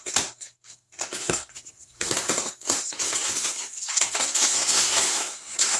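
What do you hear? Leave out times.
Demolition noise: irregular bouts of scraping, cracking and clattering as old wood wall paneling and debris are pulled off and handled, broken by a few short pauses.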